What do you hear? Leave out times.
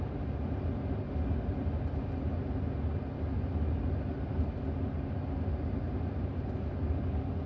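Car engine idling, heard inside the cabin of the stationary car as a steady low hum.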